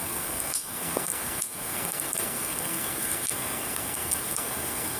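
Scattered light clicks and taps as a circuit board and a small hand tool are handled, with two sharper clicks, one about half a second in and one nearly one and a half seconds in.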